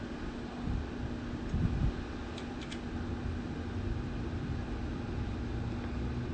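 A steady low machine hum, with a few faint clicks of a hand tool working a bolt.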